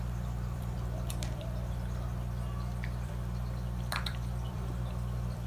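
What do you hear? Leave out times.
A steady low hum, with a few faint isolated clicks from a Shiba puppy's plastic treat-dispensing ball and the kibble spilling out of it.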